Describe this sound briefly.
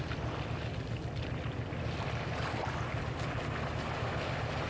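Low, steady rumble of a passing bulk carrier's engine across the water, under a rushing noise of wind and water.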